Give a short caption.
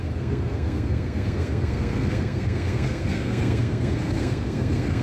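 Freight train of tank cars rolling past on the tracks above, a steady low rumble.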